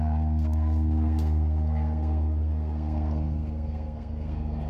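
An engine running steadily nearby, a constant low hum with an even stack of tones that does not change in speed. A couple of short clicks about a half and one and a half seconds in.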